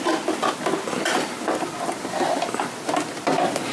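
Light, irregular clicks and taps of hard plastic as an AquaClear 110 hang-on-back aquarium filter and its in-tank media basket are handled.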